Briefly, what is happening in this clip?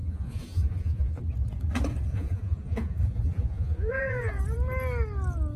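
Puppy whining.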